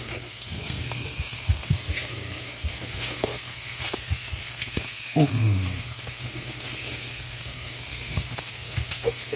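Basset hound puppy giving one short, low grunt about halfway through as it sniffs around, with a faint steady high-pitched hiss underneath.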